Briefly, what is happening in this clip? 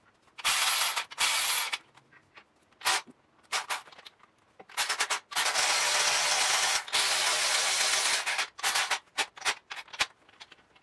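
Cordless electric ratchet running in a series of short bursts, snugging down engine main bearing cap bolts lightly before final torquing.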